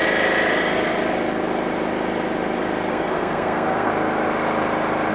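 Nardi Pacific E27 three-stage, three-piston high-pressure air compressor, electric-driven, running steadily just after start-up as it begins to build pressure. A loud hiss of air venting dies away about a second in.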